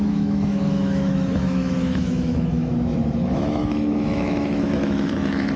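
Motorcycle engine running at high, fairly steady revs, the pitch dipping and rising again about three seconds in.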